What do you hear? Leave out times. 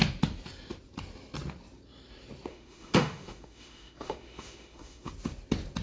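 A series of short thumps and taps of cinnamon-roll dough being handled and worked on a floured kitchen counter.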